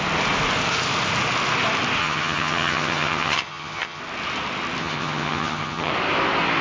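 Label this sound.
frying batter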